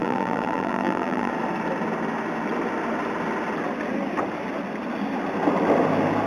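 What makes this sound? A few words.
outboard motor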